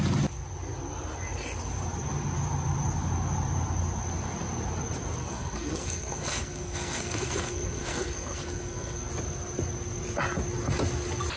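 Outdoor ambience with a steady high-pitched insect drone, and a few sharp knocks near the end.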